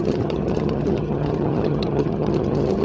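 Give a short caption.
Wind rushing over the microphone of a handlebar-mounted camera on a road bike riding at about 30–37 km/h, with tyre noise on the tarmac underneath. A few short knocks stand out along the way.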